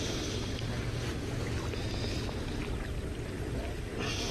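Steady wind rumble on the microphone over open water, with two short spells of water splashing, one at the start and one about four seconds in, as a small striped bass is held at the surface and unhooked.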